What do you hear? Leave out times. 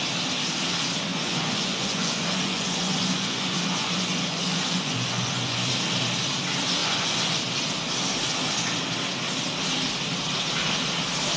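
Kitchen tap running steadily into a sink while tomatoes and chillies are washed.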